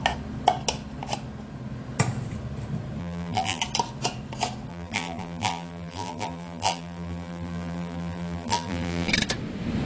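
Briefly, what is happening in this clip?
A metal spoon clicks and scrapes inside a plastic blender cup as blended abalone innards are scooped out, over a steady low hum.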